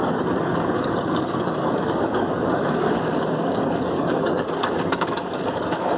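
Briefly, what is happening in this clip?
Automatic tunnel car wash heard from inside the car cabin: water spray and soapy washing equipment working over the windows and body, a steady rushing noise that swells now and then.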